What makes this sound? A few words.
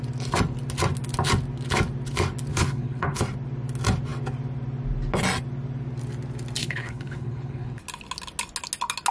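knife chopping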